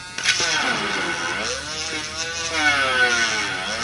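Pen-style mini electric drill boring into a board with a wood bit. Its motor whine drops out briefly just after the start, then repeatedly sags in pitch as the bit bogs down under load and climbs again as it frees. This is a small motor struggling with material too hard for it.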